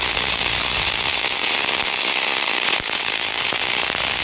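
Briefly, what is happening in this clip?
Dual-shield flux-cored welding arc from an HTP Pro Pulse 300 MIG welder laying a bead: a steady crackling sizzle with frequent sharp pops.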